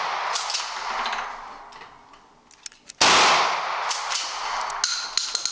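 Shotgun fire on an indoor range: the echo of a shot dies away at the start, a few short clicks come, then a single loud shot about two and a half seconds in rings on in the hall, followed by more clicks from the gun being handled.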